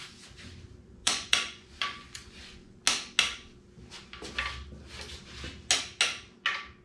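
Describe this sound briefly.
Torque wrench on an engine's main bearing cap bolts giving a series of sharp metallic clicks, often in pairs, as each bolt is rechecked at 45 foot-pounds.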